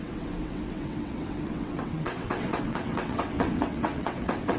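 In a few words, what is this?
welding arc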